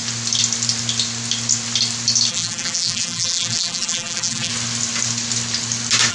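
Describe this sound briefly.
Flour-coated chicken roulade pieces deep-frying in hot oil in a pan.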